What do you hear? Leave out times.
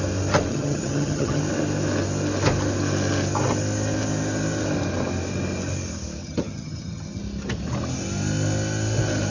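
An engine running steadily, its pitch drifting a little, with a few sharp clicks and knocks over it.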